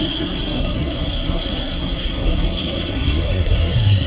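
A towing boat's engine drones steadily while the banana boat skims over the water, with water rushing and wind rumbling on the microphone, the rumble growing stronger near the end.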